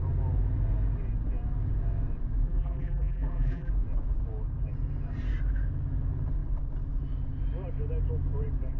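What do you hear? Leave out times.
Steady low engine and road rumble heard from inside a moving vehicle's cabin, with faint snatches of emergency-service radio voices now and then.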